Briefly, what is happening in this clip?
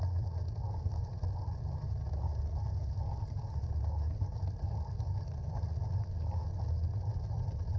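Steady riding noise from a bicycle on a snowy, icy path: a low rumble of wind and tyre roll on the camera microphone, with a fainter fluttering crunch and hiss above it.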